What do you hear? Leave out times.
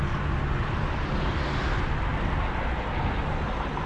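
Steady road-traffic noise from cars on the adjacent multi-lane street, with rumbling wind noise on a GoPro action camera's microphone while cycling.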